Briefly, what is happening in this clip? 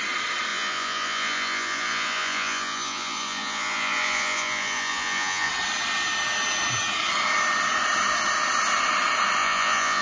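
Opolar cordless electric air duster running in blower mode through its narrow nozzle.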